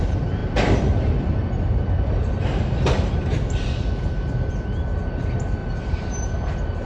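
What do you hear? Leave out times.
Norfolk Southern diesel locomotives moving slowly through a rail yard, their engines giving a steady low rumble.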